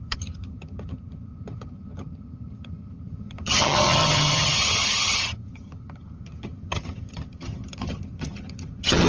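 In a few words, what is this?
power drill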